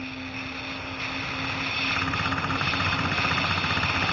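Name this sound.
jet ski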